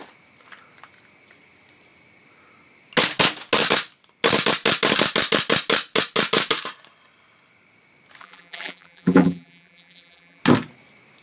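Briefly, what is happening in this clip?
WE-Tech M&P9 gas blowback airsoft pistol: a few mechanical clicks of the magazine and slide.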